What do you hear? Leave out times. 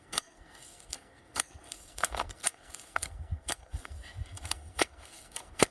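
Sharp, irregular clicks and snaps from a hand handling the fuel line and tuned pipe of a nitro RC buggy engine that is not running.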